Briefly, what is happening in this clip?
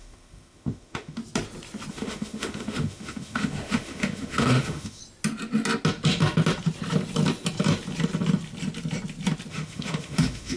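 Phillips screwdriver backing out the processor heatsink screws on a Dell Optiplex 3040 Micro: a steady run of small scraping clicks and ticks, with a few louder clicks now and then.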